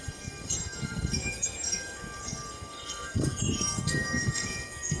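Chimes ringing in scattered, overlapping high tones, each ringing on after it sounds, over an uneven low rustling rumble that grows louder about three seconds in.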